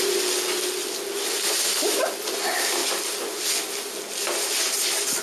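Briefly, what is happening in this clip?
Soft rustles and pats of a cat batting and pouncing at a feather wand toy on carpet, over a steady hum.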